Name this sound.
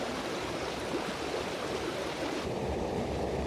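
creek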